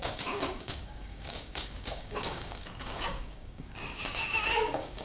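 Italian greyhound's claws clicking and skittering on a laminate floor as it jumps up excitedly, in quick irregular taps. About four seconds in there is a brief, high, wavering whine.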